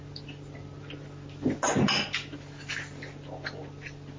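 Eating at a table: forks clicking and scraping on ceramic plates, with small mouth noises, scattered through. A louder burst of clicks and clatter comes about one and a half seconds in.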